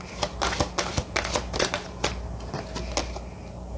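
A deck of oracle cards being shuffled and a card drawn: a quick run of sharp card snaps and taps over the first two seconds or so, then only a few faint ones.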